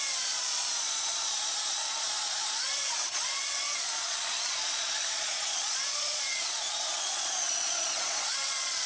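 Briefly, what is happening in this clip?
Milwaukee M18 cordless electric chainsaw cutting through a large log. After a few light clicks.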